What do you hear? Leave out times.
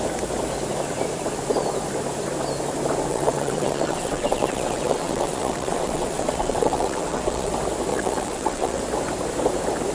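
Steady wind noise buffeting the microphone, with a faint low hum underneath.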